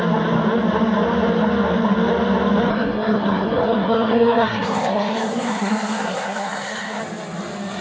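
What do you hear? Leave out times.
A pack of KZ2 shifter karts' 125cc two-stroke engines revving together on the grid, a dense, wavering blare of many engines.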